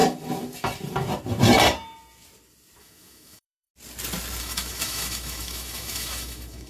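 Metal lid of an aluminium steamer pot clattering as it is lifted off, with a loud clank and a brief ring about one and a half seconds in. After a short silence, a steady low hum with faint rustling as plastic-gloved hands handle a dried fish on the steamer basket.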